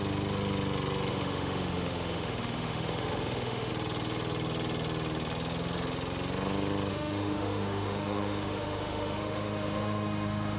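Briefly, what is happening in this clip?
Homemade radio-controlled lawn mower's small engine running steadily as it mows tall grass.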